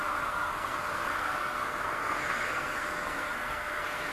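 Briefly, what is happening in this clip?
Outdoor background noise.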